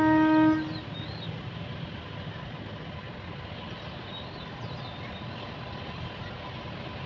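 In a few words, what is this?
locomotive horn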